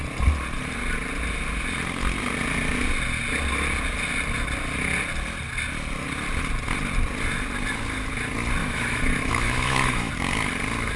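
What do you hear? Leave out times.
Off-road motorcycle engine running steadily at trail-riding speed, heard from on board.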